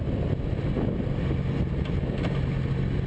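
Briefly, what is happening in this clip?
Yamaha R6 sport bike's inline-four engine running while riding, its pitch stepping and gliding up and down with throttle and gear changes, over a steady rush of wind and road noise.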